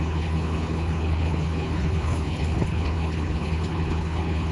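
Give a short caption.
The engine powering a Foley Belsaw circular sawmill runs steadily, with the large circular blade spinning free between cuts. The drone holds an even pitch, with no loading or bogging from a cut.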